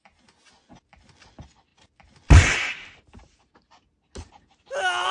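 Soft scattered taps of a dog and a cat scuffling on a mat-covered table, with one loud thump about halfway through. A steady tone of several held pitches comes in near the end.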